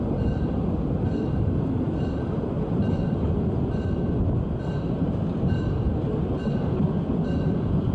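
Lößnitzgrundbahn 2-10-2 narrow-gauge steam train running along a street, heard from an open carriage, with wind buffeting the microphone. A short ringing note repeats evenly, about three times every two seconds.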